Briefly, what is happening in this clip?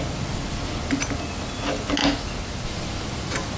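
Small metal-on-metal clicks and clinks from rusty old lighter parts being pried apart with tweezers and a screwdriver. The clicks are scattered and sharp.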